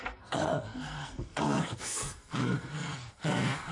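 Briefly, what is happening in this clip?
A person coughing and choking in repeated harsh fits, a dozen or so with short gaps between.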